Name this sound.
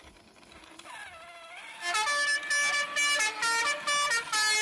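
horn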